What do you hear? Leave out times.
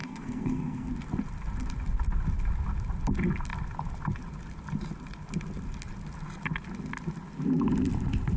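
Muffled underwater sound through a waterproof camera housing.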